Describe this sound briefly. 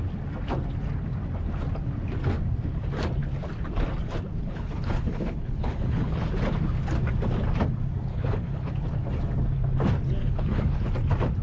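Small outboard motor running steadily at trolling speed, a constant low hum, with frequent short slaps and knocks of water against the aluminium dinghy's hull.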